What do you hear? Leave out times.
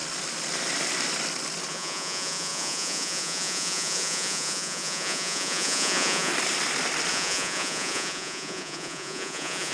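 Electric mountainboard's two brushless motors and belt drive whining.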